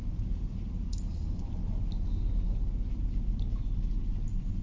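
Steady, low, muffled wind rumble, as if heard through thick walls, with a few faint, sparse high clicks.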